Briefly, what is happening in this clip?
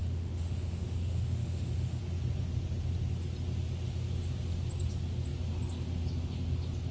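Steady low rumble of suburban background noise.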